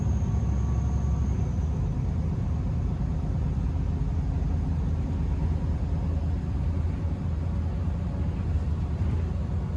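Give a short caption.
Inside a Solaris Urbino 18 articulated city bus under way: a steady low rumble from its DAF PR228 diesel engine mixed with road noise.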